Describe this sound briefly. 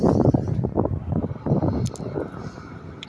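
Footsteps and handheld camera handling noise as a person walks across a tiled floor.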